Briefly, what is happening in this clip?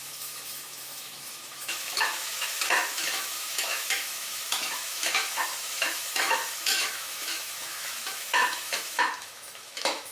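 Chopped onions sizzling in hot oil in an aluminium pressure cooker, with a perforated ladle scraping and knocking against the pot as they are stirred.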